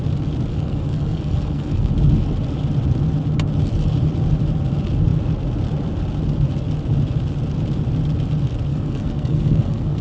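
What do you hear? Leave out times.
Steady low road rumble of a Dacia Duster 1.3 TCe 4x4 driving at speed, tyre and engine noise with a few short low thumps along the way.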